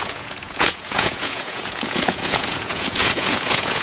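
Clear plastic poly bag crinkling as it is pulled open, a run of irregular crackles with one sharp loud snap a little under a second in.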